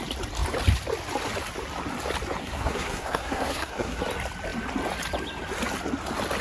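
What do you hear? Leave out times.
Shallow creek water running over rocks, with irregular splashing as dogs wade and trot through it, over a low steady rumble.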